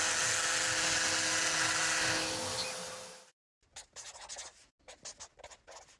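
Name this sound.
CNC router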